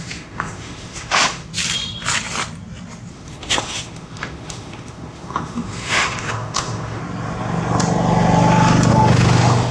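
Scattered crunches and rustles of long-tailed macaques on dry leaf litter, with a young macaque biting and chewing a piece of food. Near the end a passing vehicle swells up to a peak and begins to fade.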